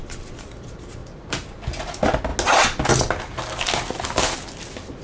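Plastic shrink wrap crinkling and tearing as it is pulled off a trading-card hobby box, in irregular rustling bursts that are busiest in the middle.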